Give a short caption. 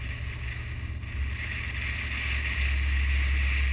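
Car being driven, heard from a camera mounted on the outside of the car.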